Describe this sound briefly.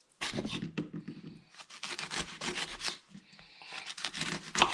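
Tearing and crinkling of wrapping material such as kitchen foil or packaging, in loud irregular bursts.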